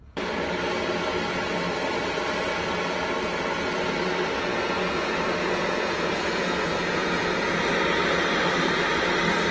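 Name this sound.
blowtorch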